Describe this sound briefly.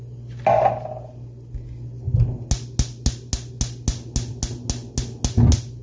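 A sharp metal clank with a brief ring.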